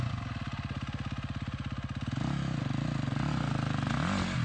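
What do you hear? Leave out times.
Dirt bike engine working up a rocky hill climb, growing steadily louder as it approaches.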